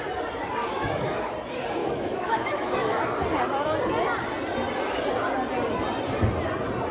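Many children's voices chattering at once, a steady, overlapping hubbub of a busy room.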